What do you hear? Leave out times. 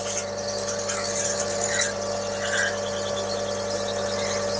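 Metal lathe running with a steady motor hum while a 12 mm twist drill in the tailstock chuck bores deep into the spinning axle pump body.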